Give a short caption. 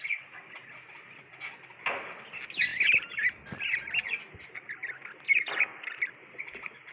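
A flock of budgerigars chattering in a cage.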